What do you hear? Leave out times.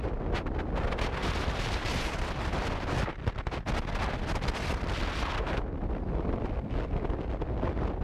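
Heavy wind noise on the microphone of a camera mounted on the outside of a moving car.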